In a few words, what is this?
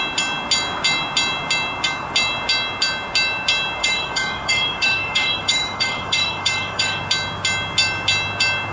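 train horn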